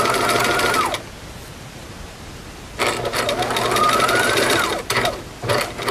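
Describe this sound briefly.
Electric sewing machine stitching a seam through layered fabric.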